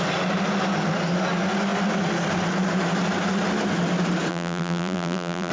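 A full field of Formula 4 single-seaters, Tatuus-Abarth 1.4-litre turbo four-cylinders, accelerating away together from the race start, their engines merging into one dense, steady drone.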